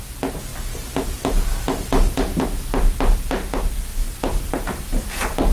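Chalk writing on a chalkboard: a quick run of sharp taps, irregular at about three a second, as each stroke of the letters is made.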